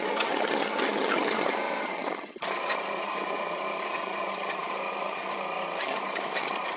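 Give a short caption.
B12 mini excavator running under load as its bucket digs into hard, compacted gravel ground.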